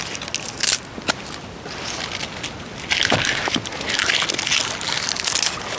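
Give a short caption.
Split wooden kindling sticks clacking and knocking together as they are stacked by hand into a fire lay, in irregular clusters of sharp taps. A steady faint hiss runs underneath.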